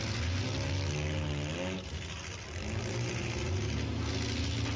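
Demolition derby car engines running hard over a steady low engine sound, one revving up in a rising whine twice, each time for a second or two.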